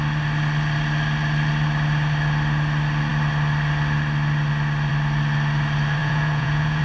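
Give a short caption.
Cessna 172's piston engine and propeller running steadily in flight, heard from inside the cockpit as a constant loud drone with a strong low hum.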